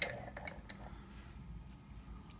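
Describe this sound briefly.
Light metallic clicks and clinks from a picked Kwikset-style brass lock being handled in a bench vise.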